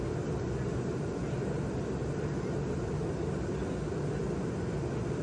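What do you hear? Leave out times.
Steady cabin noise inside a McDonnell Douglas MD-88 in flight: a loud, even rush of airflow over the fuselage with the low drone of its tail-mounted Pratt & Whitney JT8D turbofans and a steady low hum.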